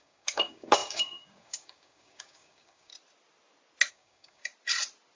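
Light metallic clicks and clinks as a steel rule is handled and set against the faced end of a test piece in a lathe chuck: a cluster of taps about half a second to one and a half seconds in, then single sharp clinks around four and five seconds in.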